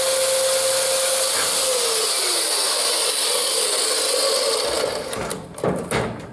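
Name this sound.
bandsaw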